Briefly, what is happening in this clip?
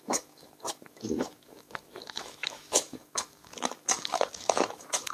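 Close-miked eating of chicken feet in curry: irregular crunching, biting and chewing on the skin and cartilage, a dense run of small wet clicks and snaps, with three longer noisy sounds spaced through it.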